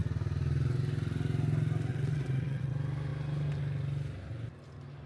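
A small motorcycle's engine running as it rides past close by, a low pulsing engine note that drops away about four and a half seconds in.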